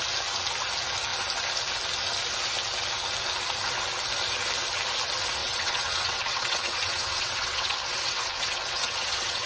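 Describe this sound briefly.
Thin beef steak slices sizzling as they are laid into a hot pan of browning sugar.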